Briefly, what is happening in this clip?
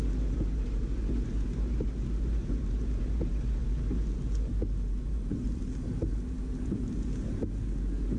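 A car driving along a flooded road, heard from inside the cabin: a steady low rumble of engine and tyres on the wet road, with the engine note drifting up and down.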